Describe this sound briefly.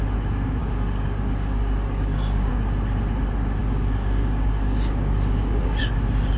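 Steady low diesel rumble with a hum, from a train engine in the distance, with no train yet passing close by.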